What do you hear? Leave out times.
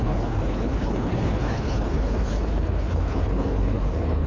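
Steady road traffic rumble, mixed with the chatter of passing pedestrians.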